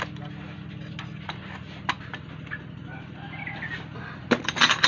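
Metal clinks of hand tools and dismantled brake booster parts being handled on the ground, with a quick run of louder clatter near the end, over a steady low hum.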